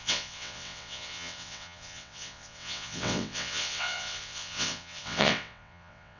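Crinkling and rustling of plastic parts and packaging being handled, with a few sharp clicks and a short squeak about four seconds in.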